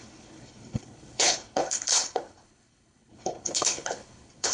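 Clear plastic lid of a takeout salad container crackling and snapping as it is pried off its base: a run of sharp cracks, a pause of about a second near the middle, then more cracks.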